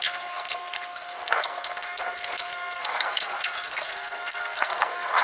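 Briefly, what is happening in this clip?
Hand wrenches clicking and clinking on the metal hydraulic fittings of a disc mower as a leaking elbow fitting is worked loose, with scattered sharp metallic ticks.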